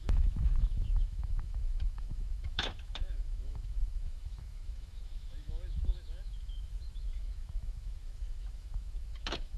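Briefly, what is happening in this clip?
Wind rumbling on the microphone.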